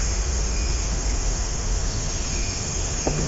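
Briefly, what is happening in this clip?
Chorus of cicadas shrilling steadily.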